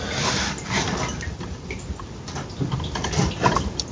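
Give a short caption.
Plastic fuel pump module clicking, knocking and scraping against the rim of the fuel tank opening as it is tilted and worked out by hand, in scattered small clicks with light rustling between them.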